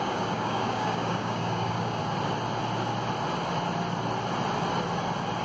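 Class 220 Voyager diesel-electric multiple units idling at the platform, their underfloor diesel engines giving a steady drone under the echo of a large train shed.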